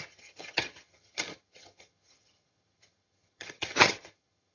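Tarot cards being handled and drawn from the deck: a quick run of papery flicks and clicks, a pause, then another short burst of them near the end.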